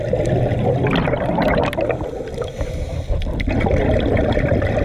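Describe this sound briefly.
Scuba regulator breathing heard underwater.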